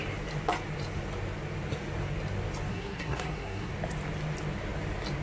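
A few light clicks and taps of a whisk and plate against a bowl as chopped vegetables are scraped in, the sharpest two about half a second and half a second in, over a steady low hum.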